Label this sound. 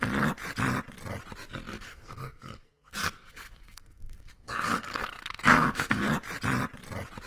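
dog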